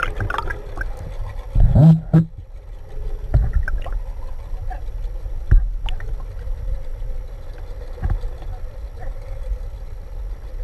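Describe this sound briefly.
Muffled underwater sound of a hooked mahi-mahi thrashing and splashing at the surface.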